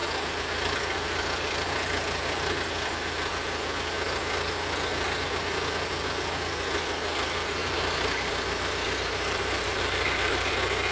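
Diesel engine of heavy machinery running steadily, with a constant low hum.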